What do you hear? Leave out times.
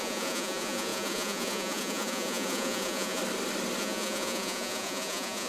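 Koei Sangyo 1000-type Sato-type circular vibrating sieve running empty on test: a steady motor hum and buzz from the vibrating stainless-steel deck.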